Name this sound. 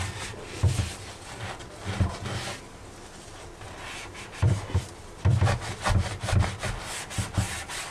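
electric cooker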